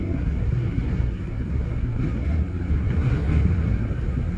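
TL-32 Typhoon ultralight aircraft's engine and propeller droning steadily in cruise flight, heard from inside the cockpit with wind rush over it.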